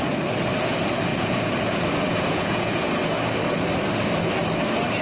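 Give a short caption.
Steady, even background noise in a busy kitchen, with faint indistinct voices of people working now and then; the pouring of the ingredients into the pot does not stand out.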